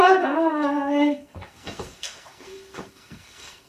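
A voice humming a short wordless tune, gliding up and down and ending on a held low note about one and a half seconds in. Faint knocks and bumps follow.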